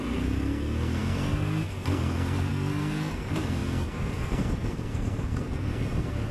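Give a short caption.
Yamaha Ténéré 700's 689 cc parallel-twin engine running steadily under way.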